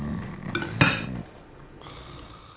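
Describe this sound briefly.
Spoons and dishes clinking at a dinner table: a few sharp clinks.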